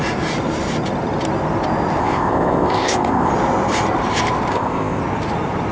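Steady hum of distant city traffic, with scattered faint clicks over it.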